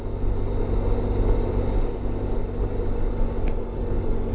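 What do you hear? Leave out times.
1994 Honda ST1100's V4 engine running at a steady cruise while riding, under heavy wind rumble on the microphone.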